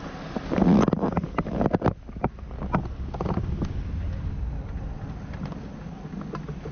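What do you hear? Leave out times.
Wind on the microphone over a steady low hum.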